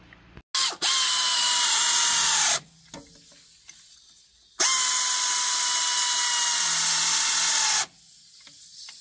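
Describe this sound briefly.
Power impact wrench run in bursts on a bolt at the base of a tractor's engine, a whine over a loud hammering rattle.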